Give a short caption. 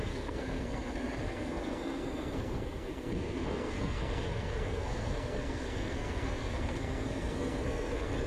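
Mountain bike riding down a gravel flow trail: a steady rumble of knobbly tyres rolling over loose gravel, mixed with wind rushing over the microphone.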